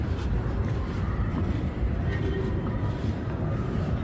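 Outdoor background noise: a steady low rumble, with a few faint, indistinct sounds over it.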